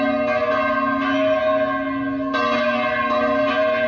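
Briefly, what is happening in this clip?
Colima Cathedral's church bells ringing a festive repique: several bells struck in quick succession, their tones ringing on and overlapping.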